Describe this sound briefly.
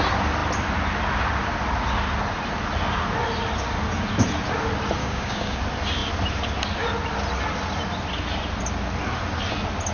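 Honey bees buzzing around blossoms as a low, steady hum, with short high-pitched bird chirps scattered throughout.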